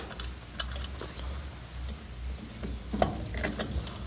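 Light metallic clicks and taps of a chainsaw's saw chain and guide bar being handled as the chain is fitted back onto the bar, with a quick run of clicks about three seconds in.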